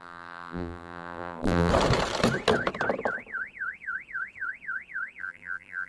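Two cars colliding: a loud crash about one and a half seconds in, with a few sharp clattering hits just after. Then a car alarm wails in a fast up-and-down warble, about three and a half sweeps a second, until it cuts off near the end.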